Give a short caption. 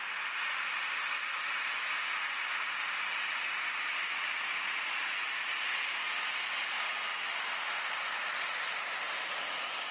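Boeing 737-800's CFM56-7B jet engines running at idle: a steady high whine over a rushing hiss, unchanging in level.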